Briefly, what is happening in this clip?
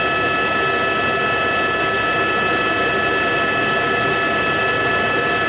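Aircraft engine noise heard from on board: a constant rush with a steady, unchanging high whine of several tones.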